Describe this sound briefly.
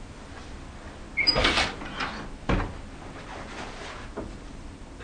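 A wooden room door being opened.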